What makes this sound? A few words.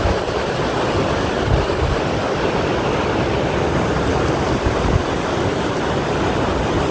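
waterfall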